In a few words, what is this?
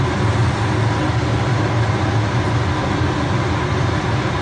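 gas burner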